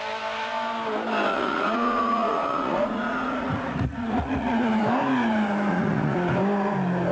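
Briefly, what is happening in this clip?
Small racing car engines revving hard and falling back again and again as the cars are driven flat out through a cone slalom.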